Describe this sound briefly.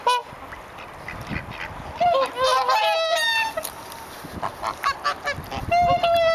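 Whooper swans calling.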